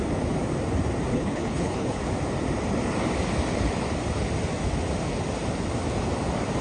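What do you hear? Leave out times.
Heavy storm-driven surf breaking and washing up the beach, with wind buffeting the microphone as a low rumble.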